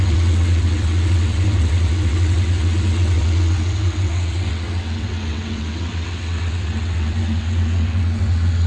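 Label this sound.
boiler burner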